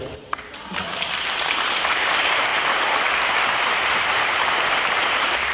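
Audience applauding: dense clapping that starts about half a second in and holds steady.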